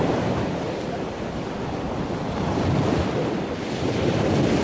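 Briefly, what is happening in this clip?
Ocean surf breaking on a sandy beach, mixed with wind buffeting the microphone.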